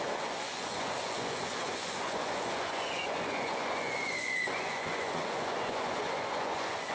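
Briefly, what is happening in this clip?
Continuous dense hissing and crackling of many festival rockets fired along a narrow street, with three descending whistles standing out from it.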